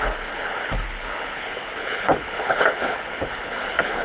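Carpet-covered wooden seat board being laid onto its wooden supports: a thud at the start, a sharp knock about halfway through, then a few softer knocks as it settles.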